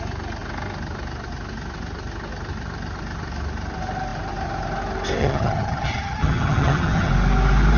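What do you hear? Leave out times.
Diesel engine of heavy earthmoving equipment running steadily.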